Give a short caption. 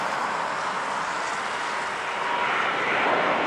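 Airbus A330-200 with Rolls-Royce Trent 772B turbofans on final approach with gear down, flying low overhead.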